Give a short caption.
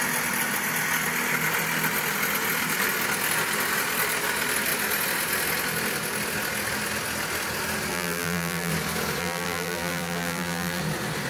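BMW E30 316's four-cylinder engine idling steadily.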